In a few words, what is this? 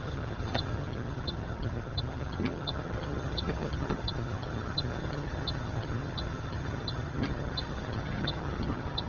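turn signal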